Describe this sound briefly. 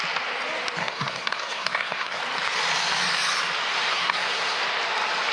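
Ice hockey shooting practice: sharp knocks of a stick on a puck and of pucks striking the goalie's pads and the boards, scattered over a steady loud hiss.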